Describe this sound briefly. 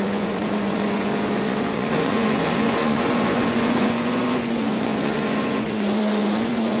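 1962 Matchless G50 single-cylinder racing engine at high revs, heard from onboard the bike.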